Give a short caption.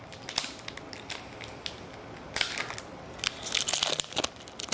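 A shiny trading-card pack wrapper crinkling and tearing as it is opened by hand: irregular crackles.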